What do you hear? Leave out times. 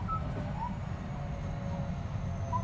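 JR West 223 series 2000 electric train standing at a platform, its onboard equipment giving a steady low rumble, with faint short chirps over it.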